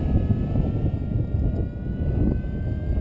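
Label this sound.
wind noise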